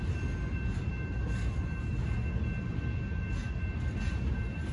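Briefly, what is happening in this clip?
Freight cars of a BNSF manifest train rolling past a grade crossing: a steady heavy rumble of wheels on rail with scattered clacks, and a faint steady high-pitched ringing tone above it.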